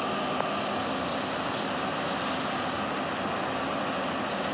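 Tata Hitachi tracked excavator running steadily under load as it works its demolition attachment against concrete, a dense mechanical din with a steady high whine on top.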